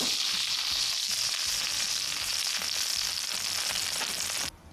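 Steak sizzling in hot clarified butter in a skillet, a dense steady crackle that cuts off suddenly near the end.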